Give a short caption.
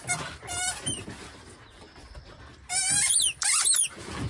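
Squeaky ball toy squeaking as a dog chews it.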